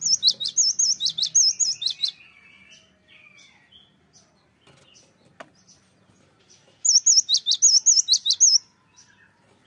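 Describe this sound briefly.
Cinereous tit (gelatik batu) singing.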